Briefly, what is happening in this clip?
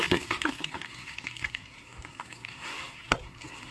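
Dry, lumpy potting soil being tipped and pushed into a plastic pot around a rose's root ball.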